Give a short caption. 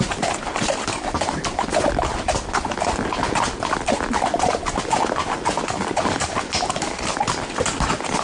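Horses' hooves striking a rocky trail at a walk: an irregular, unbroken run of sharp clip-clops on stone.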